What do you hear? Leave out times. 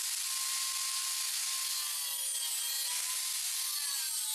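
Angle grinder with a cut-off disc cutting through square steel tube: a high motor whine over a harsh grinding hiss. The pitch sags each time the disc is pressed into the metal.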